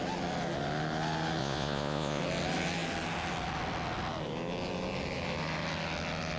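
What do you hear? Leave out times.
Small racing motorcycle engines revving hard and an FPV drone's motors whining close by, several pitches rising and falling as throttles open and close.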